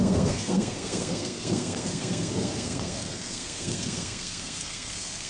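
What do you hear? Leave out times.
Thunderstorm field recording played from a 1956 vinyl record: rain hisses steadily throughout.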